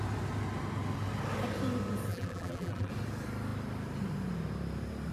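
A motor vehicle's engine running steadily with a low hum, its pitch dipping a few times in the second half.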